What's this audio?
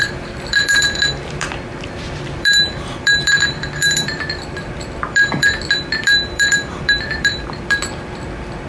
Sound effects > Animals
Dog Dining Bowls 2
Two dogs eating out of porcelain bowls. Clanging and clattering of their dog tags hitting the edge of the bowls as they nosh.